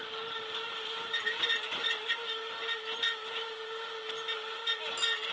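Boardwalk tram car moving along the wooden boardwalk: a steady mid-pitched whine over a rolling noise, with light clicks and clatter scattered through it.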